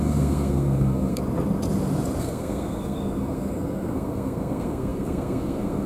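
Low steady hum of a car idling at a standstill, heard from inside the cabin, with two faint clicks about a second in.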